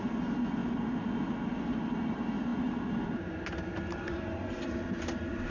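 A steady low hum, with a few sharp clicks. The first click, a little under three and a half seconds in, comes as a hand works a wall-mounted LED light bar.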